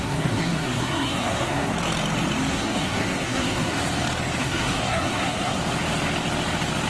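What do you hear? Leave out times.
Cummins 6.7-litre inline-six turbo diesel in a 2011 Dodge Ram pickup, revving and held under load as the truck strains against a tow strap.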